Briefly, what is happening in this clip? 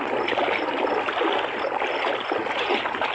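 A person wading through knee-deep water, legs churning it into repeated splashes and sloshing with each stride.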